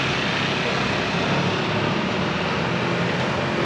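Street traffic: motorbike and car engines running along a busy road, a steady wash of noise with a low engine hum underneath.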